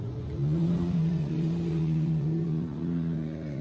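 Lamborghini Murciélago's V12 engine pulling away at low revs. The note rises about a second in, then holds steady.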